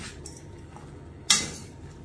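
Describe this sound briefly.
Steel spoon stirring chopped vegetables in a stainless steel kadai, striking the pan in five sharp metallic clanks, each with a brief ring, between quieter shuffling of the vegetables.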